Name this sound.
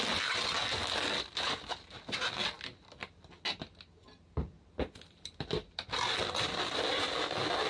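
balloon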